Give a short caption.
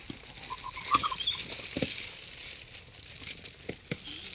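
Gray langurs feeding on apples close by.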